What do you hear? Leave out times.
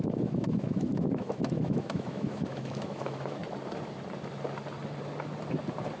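Nissan Xterra SUV crawling over a rough, rocky dirt road, heard from inside the cabin: a low steady engine hum under bouts of knocking and rattling as the tyres and suspension jolt over rocks.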